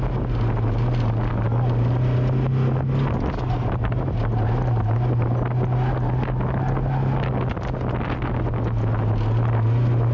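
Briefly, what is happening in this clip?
Mazda MX-5's four-cylinder engine pulling under load, with wind noise.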